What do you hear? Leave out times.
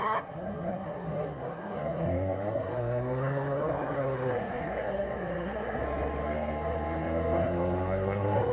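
Off-road 4x4 engine revving hard, rising and falling again and again as a vehicle stuck in boggy ground tries to pull free.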